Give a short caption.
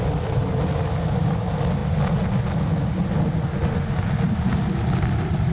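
Wind buffeting the microphone over the wash of breaking surf.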